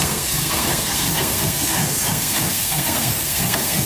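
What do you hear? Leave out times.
Steam locomotive running on the line, hissing steam.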